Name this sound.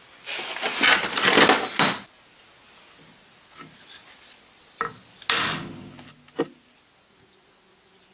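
hammer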